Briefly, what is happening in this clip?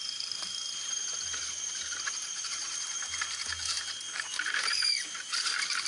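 Scale RC crawler truck climbing a dirt ledge: its electric motor and tyres scrabble and rattle over dirt and rock in three spells.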